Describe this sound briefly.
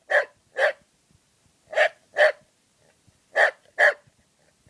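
Golden retriever barking repeatedly.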